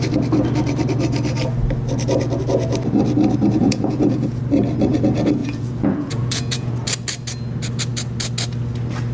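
Screwdriver blade scraping caked brake dust and debris off a brake caliper bracket in quick, irregular strokes, with sharp metal-on-metal clicks in the second half.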